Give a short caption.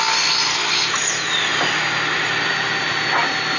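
Pneumatic wedge saw running.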